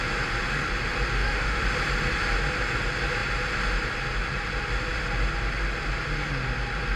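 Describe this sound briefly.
Peugeot Vivacity 50cc scooter engine running steadily under way at road speed, mixed with heavy wind rush and low buffeting.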